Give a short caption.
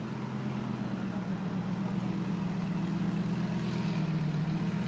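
Red Lamborghini's engine idling steadily, heard at its exhaust pipe.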